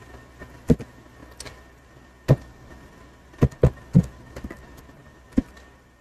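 Computer keyboard keys pressed one at a time: about half a dozen separate sharp clicks, three in quick succession about three and a half seconds in, as a command and a password are entered.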